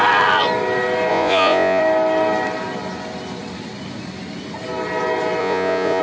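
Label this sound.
train horn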